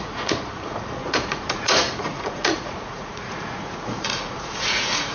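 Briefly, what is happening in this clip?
Small screwdriver working screws out of a Night Owl DVR's plastic case, with irregular light clicks and taps of metal on plastic and screws set down on a wooden workbench.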